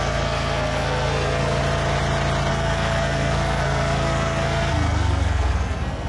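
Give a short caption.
Toro Wheel Horse 16-38 HXL lawn tractor engine running steadily.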